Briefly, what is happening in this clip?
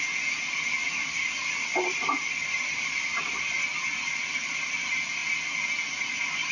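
Vertical band saw running and cutting through a wooden slab, a steady high whine over noise.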